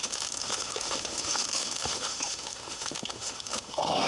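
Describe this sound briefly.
A person chewing a mouthful of grilled beef close to the microphone: a dense run of small wet clicks and smacks.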